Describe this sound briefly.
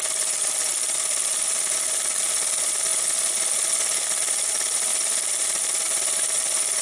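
Film projector running: a steady mechanical whir with a constant hum over hiss.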